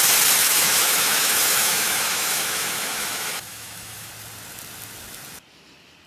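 Mountain Dew poured into a hot cast-iron skillet, sizzling and hissing loudly as it flash-boils into steam, slowly fading. About three and a half seconds in it drops suddenly to a quieter bubbling hiss, which stops near the end.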